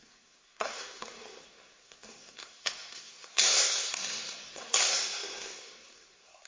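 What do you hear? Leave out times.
Cricket ball impacts in an echoing sports hall: a string of sharp knocks.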